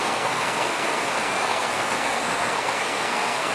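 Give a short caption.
Steady rain falling, a dense, even hiss with no breaks.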